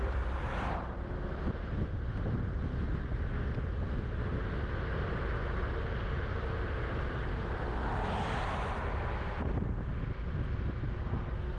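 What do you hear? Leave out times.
Kugoo G-Booster electric scooter on the move: steady wind and road rumble with a wavering electric-motor whine.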